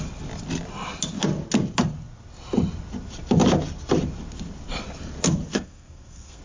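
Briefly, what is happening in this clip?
Hand tin snips cutting away the plastic mount of a factory Toyota Prius door speaker.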